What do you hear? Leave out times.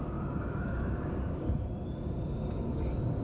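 Aircraft engine running steadily, heard inside the cockpit as the plane rolls along the runway.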